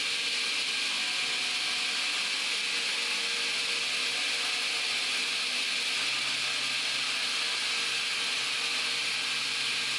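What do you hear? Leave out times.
Raimann KR 310E track-feed multi-rip saw running without timber: a steady whirr and hiss from its motor and spinning saw blades.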